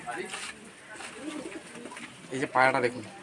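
Domestic pigeons cooing, low and repeated, with a man's voice breaking in briefly about two and a half seconds in.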